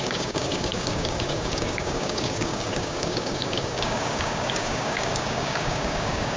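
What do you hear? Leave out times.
Corned beef lumpia (spring rolls) frying in hot oil in a frying pan: a steady sizzle with many small crackling pops.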